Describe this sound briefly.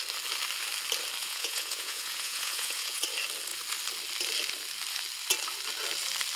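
Chopped potato, flat beans and bottle-gourd stalks sizzling in hot oil in a metal kadai while a metal spatula stirs and scrapes them against the pan.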